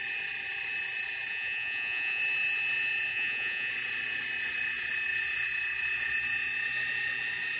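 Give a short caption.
Small battery-powered RC toy helicopter's electric motors and rotor blades giving a steady high-pitched whine.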